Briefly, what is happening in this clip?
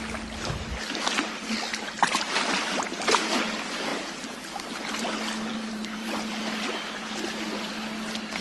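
A steady rushing noise full of scattered crackles and pops, with a faint low hum that comes and goes.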